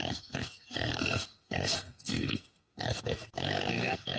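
Wild boar calling in a run of short, rough calls, about seven in a few seconds, separated by brief pauses.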